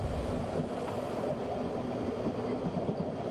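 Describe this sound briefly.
Narrow-gauge steam-hauled train running along the track, heard from on board.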